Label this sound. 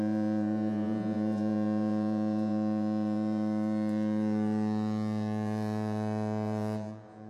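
ship horn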